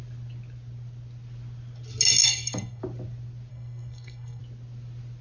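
Water splashing and glass clinking as hands work at the mouth of a tall water-filled glass vase: one loud splash-and-clink a little over one and a half seconds in, then a couple of light taps. A steady low hum underlies it.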